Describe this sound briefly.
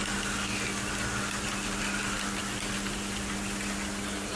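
Märklin H0 model train of a BR 220 diesel locomotive and coaches running on metal M-track.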